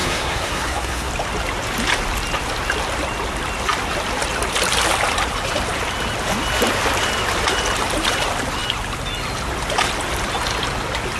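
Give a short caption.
Gentle surf washing ashore.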